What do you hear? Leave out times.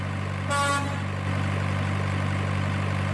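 Truck engine running steadily.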